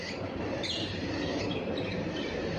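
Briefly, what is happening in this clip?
Caged cockatiels and budgerigars chattering.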